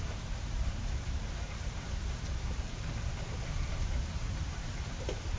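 Steady rain falling during a thunderstorm, an even hiss with a deep low rumble beneath it. A few faint drip ticks stand out, one near the end.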